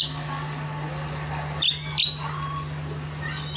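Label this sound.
myna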